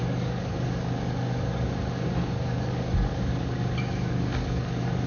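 Steady low hum of a kitchen fan, with spinach sizzling softly in oil in a frying pan; a light knock about two and a half seconds in and a click a little later.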